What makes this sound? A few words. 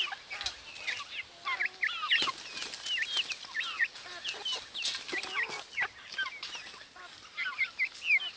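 bird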